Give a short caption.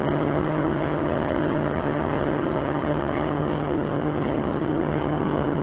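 81-717.5M metro train running at speed through a tunnel: a loud, steady rumble of wheels on rail with a constant hum, heard from on board.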